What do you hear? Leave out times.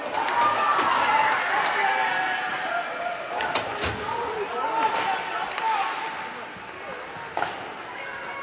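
Ice hockey game sounds: spectators' voices shouting and calling out, with sharp knocks of pucks and sticks against the boards.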